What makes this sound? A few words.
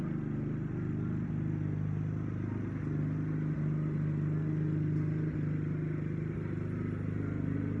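lawn mower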